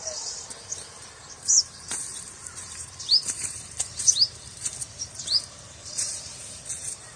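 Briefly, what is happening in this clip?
Birds calling outdoors.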